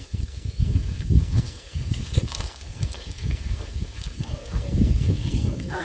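Close-up chewing and mouth noises of a person eating fresh cherries, mixed with low, uneven rumbling from the phone being handled and brushing against leaves.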